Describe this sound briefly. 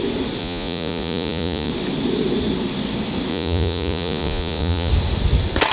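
Ruger 10/22 Target Lite .22 LR rifle firing CCI Standard Velocity rounds: three single shots.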